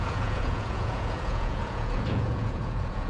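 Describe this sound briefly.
Steady low rumble of a large engine running.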